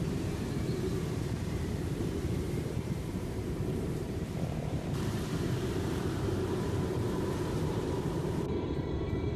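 Steady low rumble with the hiss of heavy rain above it.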